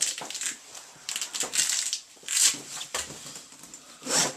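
A soft camcorder case being handled and opened: several short bursts of rustling and scraping.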